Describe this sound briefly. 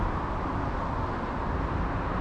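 Road traffic on a wide multi-lane road.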